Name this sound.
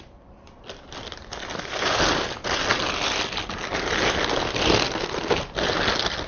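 plastic bag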